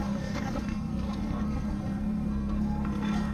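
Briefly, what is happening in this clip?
Shallow river water flowing and swirling around a wading person's legs, over a steady low hum.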